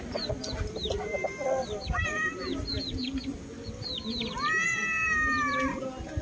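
Domestic animal calls: a run of quick, high, falling chirps, like chicks peeping, with a short arched call about one and a half seconds in and a longer drawn-out call about four and a half seconds in.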